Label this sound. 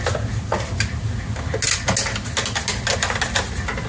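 plastic handling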